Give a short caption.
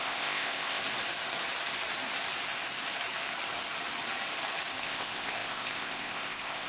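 Curry leaves, coriander leaves and green chillies frying in hot oil in a steel kadai: a steady sizzling hiss, the tempering stage of the dish.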